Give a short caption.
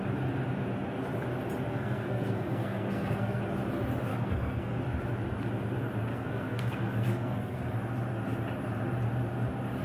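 New York City Subway R142 train rolling slowly past.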